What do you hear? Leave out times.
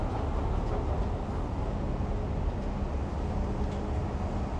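City street traffic on rain-wet roads: cars, buses and trucks running and passing.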